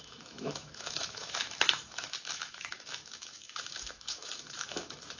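Foil wrapper of a Pokémon trading-card booster pack crinkling and crackling in the hands as it is worked open, in a quick irregular run of small crackles with the loudest a little past one and a half seconds in.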